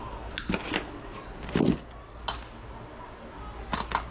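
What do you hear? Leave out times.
Hand work with tools and parts: a scattered run of sharp clicks and knocks.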